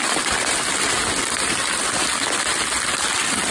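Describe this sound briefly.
Light rain falling on trees and leaf litter: a steady patter with many scattered, sharper single drops.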